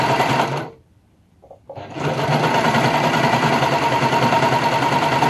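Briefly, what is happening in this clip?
An overlocker (serger) stitching a seam through layered knit fabric.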